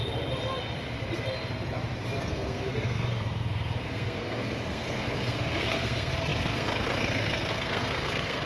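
Engines of police jeeps running close by, a steady low rumble, with general traffic noise.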